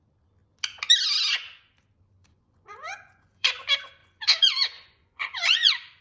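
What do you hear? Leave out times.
Agitated parrot squawks.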